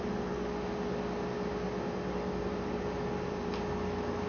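Steady background hum and hiss with one constant mid-pitched tone, like a running appliance or fan, and a faint tick about three and a half seconds in.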